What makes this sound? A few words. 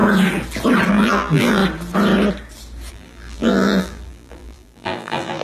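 dog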